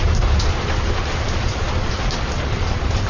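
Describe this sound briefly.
Steady heavy rain, with single drops ticking sharply through it. Underneath runs a low rumble of distant thunder that swells a few times.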